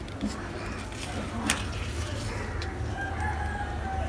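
A pocket lighter clicks sharply once. Near the end a rooster crows faintly for about a second.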